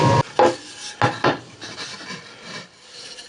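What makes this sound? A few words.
wood knocks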